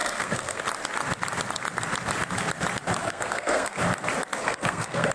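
Crowd of football fans in a stadium stand applauding, with sharp claps close by standing out from the general clapping.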